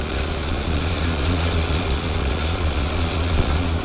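Sportfishing boat's engines running steadily underway, a low hum under the hiss of wind and rushing wake water.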